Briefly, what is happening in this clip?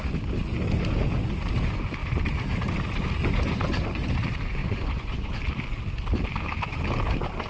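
YT Capra enduro mountain bike descending a rocky gravel trail at speed: wind buffeting the camera microphone over tyres crunching on loose stones and the bike rattling.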